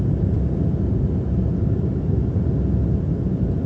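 Airliner cabin noise in flight: a steady low roar of engines and air rushing past the fuselage, heard from a window seat over the wing.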